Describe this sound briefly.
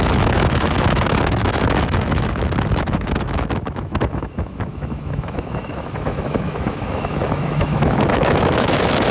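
Twin Honda BF225 V6 four-stroke outboards running at speed on a planing boat, with rushing water, hull noise and wind buffeting the microphone.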